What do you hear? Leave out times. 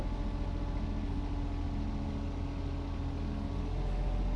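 Kubota mini excavator's diesel engine running under load as it works.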